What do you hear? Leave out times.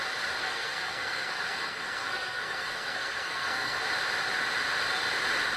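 Riding on a KTM RC 390: wind rushing past a helmet-mounted camera, with the bike's single-cylinder engine running underneath.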